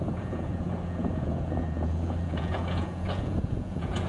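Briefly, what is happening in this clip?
Komatsu PC210 hydraulic excavator's diesel engine running steadily under working load with a low drone and a hydraulic whine, while its bucket is worked into a dirt pile.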